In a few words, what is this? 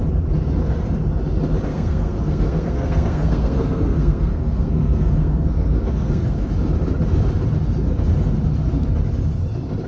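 freight train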